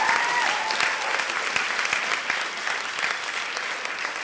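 Audience applauding, many hands clapping, with a brief whoop near the start; the clapping slowly thins out.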